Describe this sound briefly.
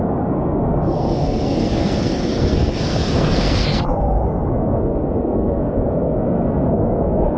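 Creek whitewater rushing steadily and loudly, mostly a deep, dull roar.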